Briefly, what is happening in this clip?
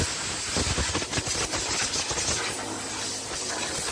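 Compressed air hissing from an air blow gun on a hose, blasting at the DC motor in long bursts that stop and start several times.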